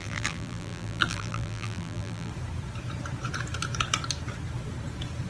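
Light, scattered clicks and taps from a paintbrush and a small plastic paint cup being handled, bunched into a quick flurry about three to four seconds in, over a low steady hum.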